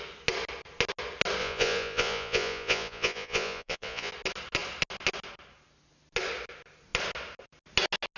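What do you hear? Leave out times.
Ball-peen hammer tapping a steel block to drive a pinion seal into a Ford 9-inch pinion support housing.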